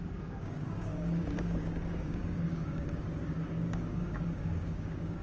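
A steady low mechanical hum, with a few sharp mouse clicks as shapes are selected and deselected.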